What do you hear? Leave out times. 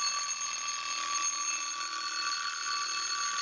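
Wehrle Kiddy wind-up alarm clock ticking softly with a few handling clicks.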